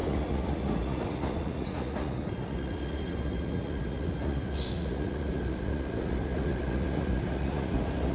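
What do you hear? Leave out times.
PATH subway train at the platform.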